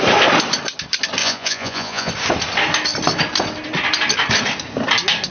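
Irregular metallic clinks and knocks of hand tools and bolts against the steel girders and perforated steel decking as the decking is fixed to the bridge from below.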